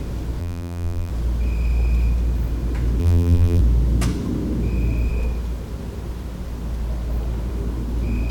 Mladinska, Maribor, Slovenia - midnight cricket, aeroplane